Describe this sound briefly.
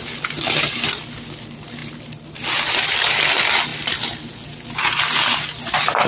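Plastic bag and wax paper crinkling in uneven bursts as raw hamburger patties are handled.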